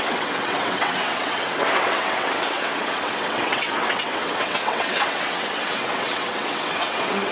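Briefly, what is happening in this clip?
Automatic carton packaging line running: a steady mechanical clatter and rattle from conveyors and machinery, with many small clicks throughout.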